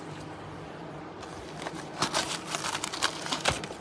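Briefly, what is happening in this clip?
Trading-card packs and cards being handled by hand: wrappers crinkling and tearing and cards rustling.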